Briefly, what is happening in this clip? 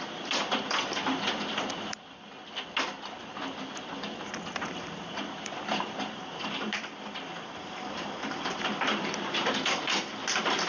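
Hailstones up to about 3 cm and heavy rain pelting roofs, trees and a balcony in a thunderstorm.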